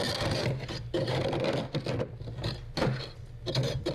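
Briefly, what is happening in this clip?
Metal spoon scraping and scooping into thick, powdery freezer frost in quick repeated strokes, with the crunch of the frost breaking, over a steady low hum.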